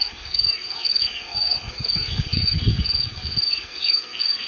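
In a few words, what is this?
cricket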